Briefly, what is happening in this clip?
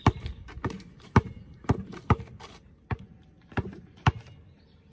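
Basketball dribbled hard on asphalt.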